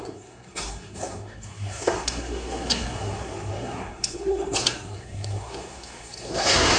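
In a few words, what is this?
sewing machine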